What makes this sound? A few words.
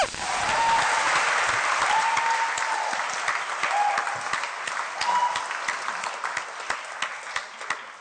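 audience applause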